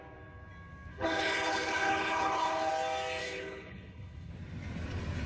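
Diesel locomotive air horn sounding a chord of several tones as the train reaches the grade crossing: a crossing warning. It sounds first at a moderate level, then a louder blast from about a second in until it stops about three and a half seconds in. The low rumble of the locomotive's engine and rolling wheels then builds.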